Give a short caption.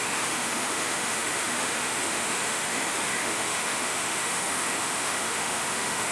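2019 WashTec Combiwash rollover car wash running its spinning brushes over a car: a steady rush of water spray, brushes and gantry machinery.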